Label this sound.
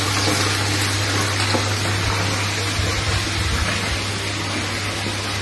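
deep frying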